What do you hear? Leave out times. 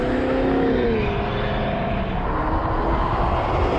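A car accelerating hard.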